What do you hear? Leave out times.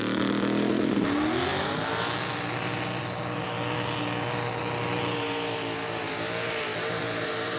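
Chevy pickup mud racing truck's engine running hard through the mud.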